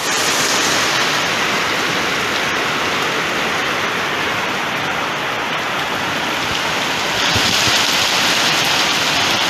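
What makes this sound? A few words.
rain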